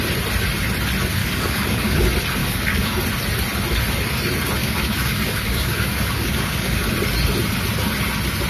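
Steady, even hiss of rain, with no meows or other distinct sounds.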